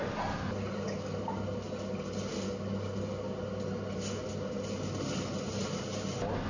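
Water running into a pot for cooking rice, with a few light clinks, over a steady low hum.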